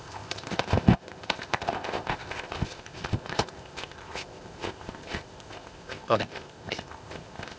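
Irregular light clicks and knocks of aquarium cleaning gear being handled at the tank, a gravel-vacuum siphon among it, over a faint steady low hum.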